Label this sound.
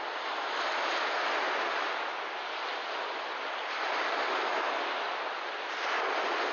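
lake waves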